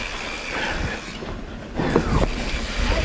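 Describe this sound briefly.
Mountain bike riding fast down a dry dirt downhill trail: tyres rolling and skidding over loose dirt and roots, with the chain and frame rattling over the bumps and a heavy rumble of wind on the microphone.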